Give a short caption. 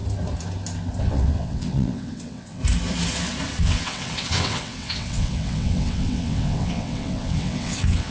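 Banana chunks sizzling in hot oil in a frying pan, with short clicks and knocks as tongs add and turn the pieces against the pan.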